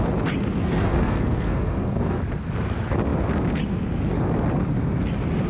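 Heavy wind buffeting the microphone at the bow of a speedboat under way, over the boat's engine and water rushing past the hull.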